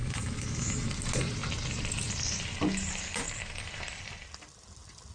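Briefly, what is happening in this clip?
Sausage slices and eggs frying in a cast-iron pan on a wood stove.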